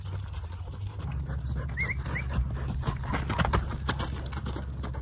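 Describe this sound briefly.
A dog panting, mixed with soft hoofbeats of a horse moving on dirt.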